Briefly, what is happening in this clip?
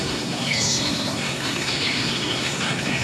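Several wild songbirds chirping and calling over a steady background hiss.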